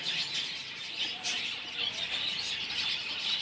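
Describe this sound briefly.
Flock of caged Gouldian finches, with some diamond firetails among them, chattering: a dense, unbroken mix of short high chirps and calls, with a wing flutter now and then.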